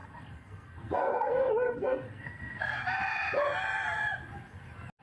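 A rooster crowing, starting about a second in and ending with a long held note. The sound cuts out abruptly near the end.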